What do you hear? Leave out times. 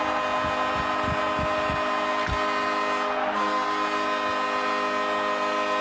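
Ice hockey arena goal horn blowing one long, steady blast over a cheering crowd, signalling a home-team goal.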